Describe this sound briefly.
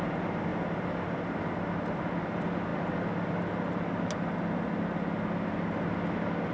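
A car driving at steady speed.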